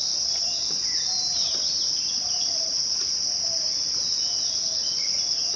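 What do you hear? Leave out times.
Forest insects keep up a steady high-pitched drone.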